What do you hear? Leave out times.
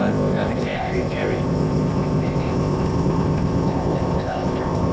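Cabin sound of a 2003 New Flyer DE40LF diesel-electric hybrid bus (Cummins ISB diesel with Allison EP40 hybrid drive) cruising at freeway speed. It is a steady drone with a constant whine above it and light rattles.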